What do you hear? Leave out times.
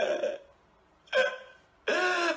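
A man crying loudly.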